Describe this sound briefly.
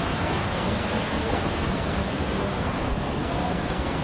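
Kuang Si waterfall: water pouring and splashing in a loud, steady rush.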